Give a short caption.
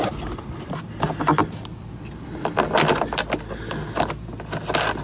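Irregular small clicks and light metallic jangling of hand tools and bolts being handled while a trim-panel bolt is lined up and threaded by hand.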